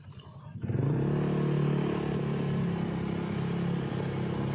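Honda Click 150 scooter's single-cylinder engine breathing through an MT8 aftermarket exhaust pipe, the throttle opened about half a second in. The engine note jumps up sharply and holds a steady, loud pitch as the scooter pulls.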